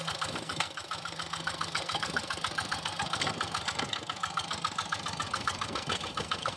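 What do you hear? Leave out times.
The single-cylinder Kubota RD65 DI-1S diesel engine of a Quick Impala two-wheel hand tractor runs steadily with a fast, even firing beat as it pulls a plow through grassy paddy ground.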